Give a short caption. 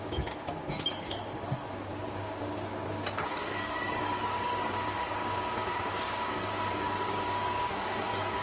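Heavy machine-shop machinery running with a steady low hum and a few metallic clinks.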